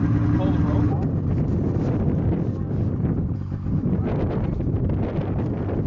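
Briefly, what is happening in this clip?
Two-stroke engine of a stuck 2003 Ski-Doo MX Z snowmobile revving up and down repeatedly as its track spins in slush, trying to drive out.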